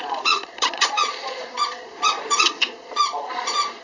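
Dwarf poodle puppy whimpering in a rapid run of short, high-pitched squeaks, two or three a second, with a few sharp clicks among them.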